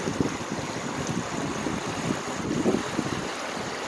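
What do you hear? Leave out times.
Steady rush of flowing river water, with gusts of wind buffeting the microphone in irregular low bursts.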